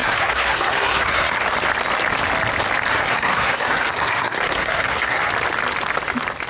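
Audience applauding: many hands clapping together, steady at first and then dying away near the end.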